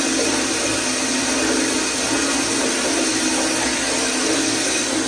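Acorn stainless steel toilet flushing on a flushometer valve: a steady, loud rush of water swirling through the metal bowl and down the drain.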